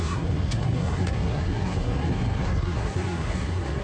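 Steady low rumble of an idling vehicle engine, with a few faint clicks.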